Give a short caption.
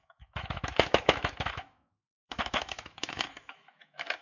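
Small plastic toy ball claw machine worked by hand.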